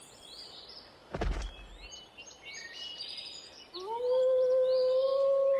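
Birds chirping in a forest background, with a brief low thump about one and a half seconds in. About four seconds in a wolf howl begins: one long, loud call that rises at its start and then holds steady.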